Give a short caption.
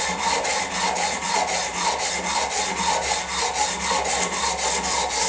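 Fast, even back-and-forth abrasive strokes on a filler-coated wooden piece, like hand sanding or filing.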